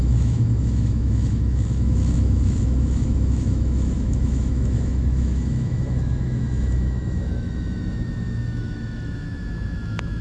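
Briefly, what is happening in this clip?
Piper Aerostar twin-engine plane rolling out on the runway after landing, heard from the cockpit.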